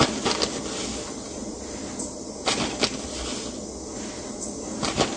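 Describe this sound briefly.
Sugar being spooned out of a plastic sugar bag into a stainless-steel bowl of cream.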